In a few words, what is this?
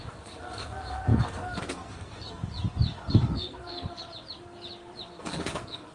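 bird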